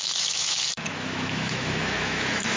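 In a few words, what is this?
frying food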